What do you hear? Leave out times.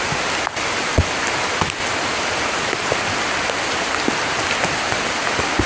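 Heavy tropical rain falling as a dense, steady hiss.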